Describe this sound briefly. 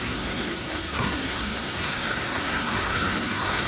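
Marinated chicken pieces sizzling steadily in shallow hot oil in a small frying pan as they are turned with a spoon.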